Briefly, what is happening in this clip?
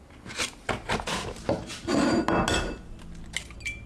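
Breakfast-making kitchen sounds: repeated rubbing and scraping against wood, with light knocks from utensils.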